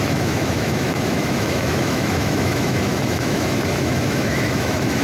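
The Teesta River in flash flood, fast muddy water rushing in a steady, low, unbroken roar.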